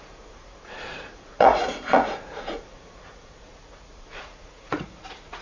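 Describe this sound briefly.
Router in a router table running with its dovetail bit.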